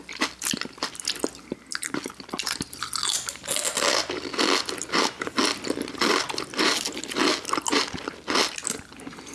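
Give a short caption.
Close-miked chewing and crunching of a chopped lettuce salad by two people eating, with wet mouth sounds.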